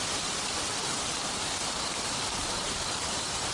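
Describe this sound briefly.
Steady rain falling, with scattered sharp drips.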